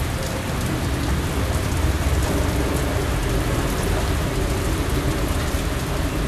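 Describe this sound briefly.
Steady heavy rain falling.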